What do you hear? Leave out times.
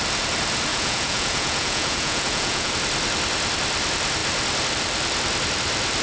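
A pure 8855 Hz sine test tone, high-pitched and held steady at one unchanging pitch and level, played as a speaker test and speaker-cleaning tone.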